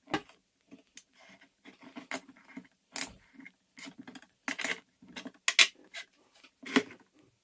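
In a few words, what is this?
sharpening stone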